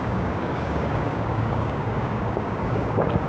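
Steady, low background of street traffic with wind on the microphone, with a couple of faint clicks near the end.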